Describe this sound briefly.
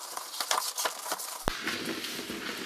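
Cardboard box and packing handled and opened by hand: irregular rustling, scraping and crinkling of cardboard.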